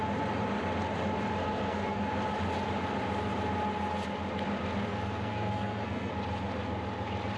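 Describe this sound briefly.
Union Pacific diesel locomotives passing, their engines running with a steady low drone and a steady higher hum. The sound fades gradually as they pull away.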